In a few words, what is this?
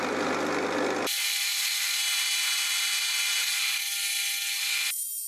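milling machine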